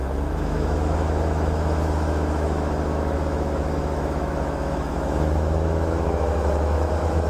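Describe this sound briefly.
Diesel engines of a State Railway of Thailand diesel railcar set running under power as it pulls away from the platform.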